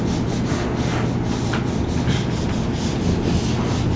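Marker pen writing on a whiteboard: a run of short, scratchy rubbing strokes, several a second, over a steady low hum.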